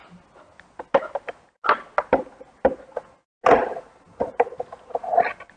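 Plastic housing of a VW Tiguan instrument cluster knocking and clattering against a tabletop as it is picked up and turned over. It makes a string of sharp knocks, the loudest about half a second and about three and a half seconds in.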